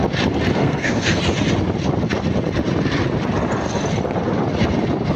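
Steady vehicle engine and road noise from travelling along a road, a dense rumble with no pauses.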